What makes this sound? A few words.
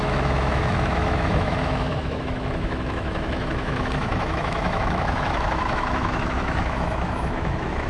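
engine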